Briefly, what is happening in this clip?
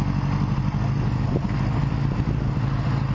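Heavy road motorcycle's engine running with a steady, even note as the bike is ridden along.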